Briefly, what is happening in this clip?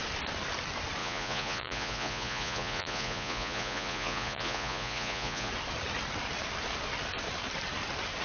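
Heavy rain falling steadily, a dense hiss with occasional louder drops ticking sharply.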